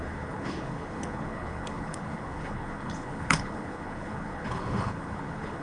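Wire clasp of a clip-top glass jar snapping shut with one sharp click about three and a half seconds in, after a few faint ticks of the glass lid and wire being handled, over a steady background hiss. A short scuff follows about a second later.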